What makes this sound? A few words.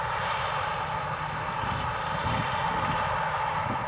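combine harvester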